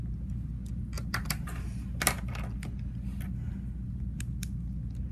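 Irregular light clicks and taps, the clearest a little past two seconds in, over a steady low hum.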